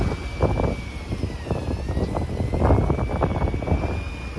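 Fishing boat at sea: a low engine rumble under an uneven rushing noise, with a thin high whine that drifts slowly up and down in pitch.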